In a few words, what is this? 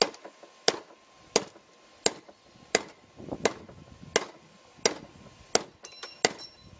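hammer on anvil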